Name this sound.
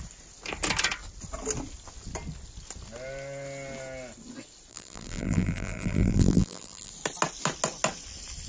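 livestock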